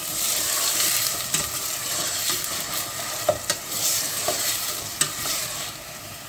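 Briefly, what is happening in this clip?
Chopped onions frying in oil in a stainless steel pot.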